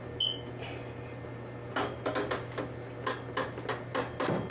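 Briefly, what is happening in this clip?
Hammer driving a copper pipe hook into a wooden floor joist to hold up a sagging copper water line.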